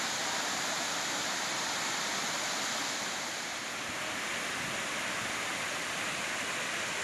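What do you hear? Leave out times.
Waterfall cascading over travertine rock steps: a steady, loud rush of falling water whose tone shifts slightly a few times, with one brief low thump late on.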